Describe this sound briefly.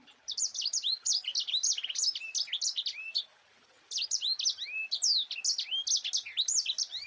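Sanger (grey singing finch) singing long, fast rolling phrases of high, tightly packed chirps, with short pauses between the phrases.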